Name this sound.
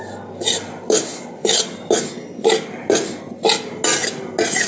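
spoon and wok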